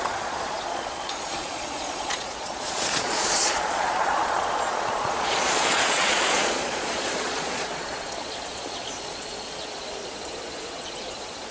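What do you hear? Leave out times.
Steady outdoor background noise with a few brief, louder rushes of noise.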